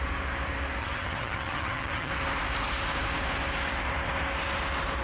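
Diesel-electric locomotive approaching with its engine running: a steady hum over a low rumble, with the noise swelling for a couple of seconds mid-way as it draws nearer.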